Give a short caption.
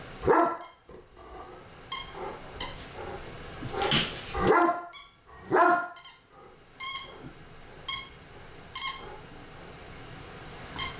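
Dog barking and yelping in play.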